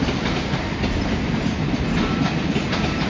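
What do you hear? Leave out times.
Train running alongside a railway platform: a steady low rumble with repeated sharp clicks from the wheels over the track.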